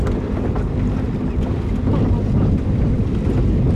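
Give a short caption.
Small open fishing boat's outboard motor running steadily at low speed, with wind on the microphone.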